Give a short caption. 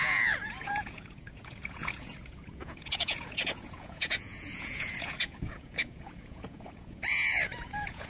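Domestic geese honking on open water, a series of separate loud calls with pauses between them.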